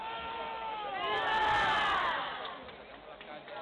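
Crowd of many voices shouting and cheering together, swelling to a loud peak about one and a half seconds in, then fading.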